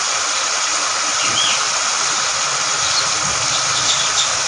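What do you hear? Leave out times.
Moong dal cooking in a metal pot with a steady sizzle.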